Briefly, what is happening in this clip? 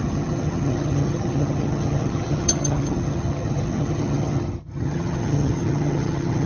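Truck diesel engine running steadily to drive its Atlas knuckle-boom crane during a lift, a constant low hum.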